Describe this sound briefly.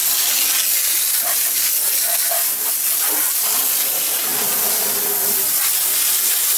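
Water sprayed onto the floor of a truck cab: a continuous rush of splashing water that starts suddenly and shifts as the spray moves around.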